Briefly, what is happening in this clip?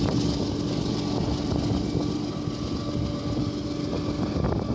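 Canadian Pacific freight train running past at speed and receding.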